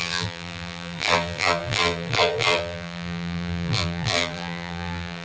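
Metal spatula tapped sharply against the rim of a wok, with a short metallic ring after each tap. There are five quick taps, then two more a little over a second later, over a low steady hum.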